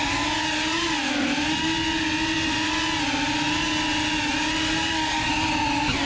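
Whoop-class FPV drone's small motors and ducted propellers whining steadily, the pitch dipping and rising together as the throttle changes in flight.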